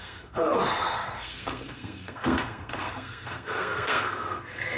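A man breathing hard with forceful exhales and grunts while lifting dumbbells, the loudest about half a second in, and a sharp knock about two and a half seconds in.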